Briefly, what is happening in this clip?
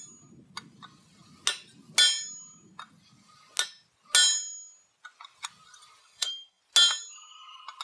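Blacksmith's hammer striking steel on an anvil.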